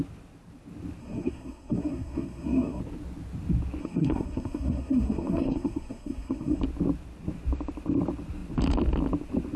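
Seawater sloshing and slapping against an inflatable paddle board close to the microphone, with irregular knocks and rustles as a person climbs onto the board and kneels. A louder thump comes about eight and a half seconds in.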